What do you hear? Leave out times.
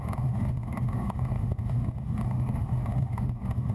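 Loud, steady wind rumble buffeting a bicycle-mounted action camera's microphone while riding in a bunch of road racers.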